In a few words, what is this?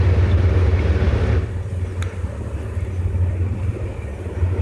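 military vehicle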